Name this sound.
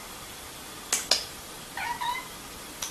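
cat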